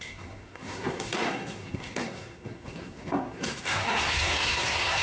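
Holden 253 V8 cranking on the starter in uneven pulses, then firing and catching about three and a half seconds in and running with a building low rumble: it starts on the freshly reset distributor timing.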